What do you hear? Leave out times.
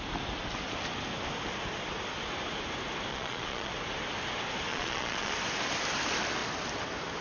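Ocean surf washing up the beach: a steady wash of small breaking waves.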